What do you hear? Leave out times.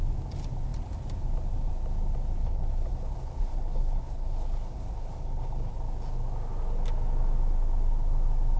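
Cabin noise of a 2015 Mercedes-Benz C300 BlueTEC Hybrid on the move: a steady low rumble of tyres and drivetrain.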